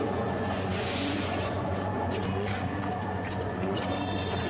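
Stiff stick broom sweeping a wet concrete floor: scratchy swishing strokes, the clearest about a second in, over a steady low hum.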